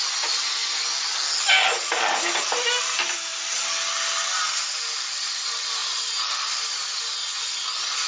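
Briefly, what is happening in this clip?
Wood being sanded during the chair's refinishing: a steady abrasive rubbing with wavering high squeaks, broken by four sharp knocks.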